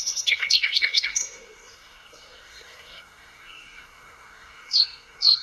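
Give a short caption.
Songbirds singing, one pattern after another with abrupt changes between them.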